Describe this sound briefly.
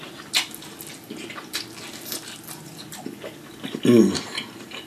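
Close-miked eating: wet chewing, lip smacks and small clicks from seafood and vegetables being eaten by hand, over a faint steady low hum.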